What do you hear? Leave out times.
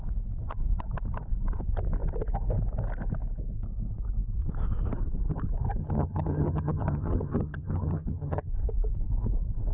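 Loud, muffled water rumble and sloshing heard through an action camera's waterproof housing held in the water, with frequent irregular sharp clicks and knocks against the housing.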